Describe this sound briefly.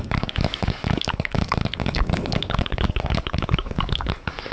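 Close-miked ASMR triggers.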